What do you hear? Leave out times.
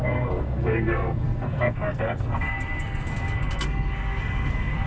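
Kenworth T800 dump truck's diesel engine running steadily under way, heard from inside the cab, with a thin steady whine over the drone.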